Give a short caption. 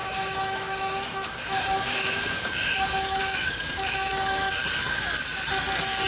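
Miniature amusement-park train ride running.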